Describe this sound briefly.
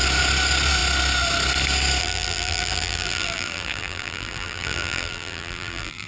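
Go-kart engine running at speed, its pitch rising and falling as the kart accelerates and eases off through the corners.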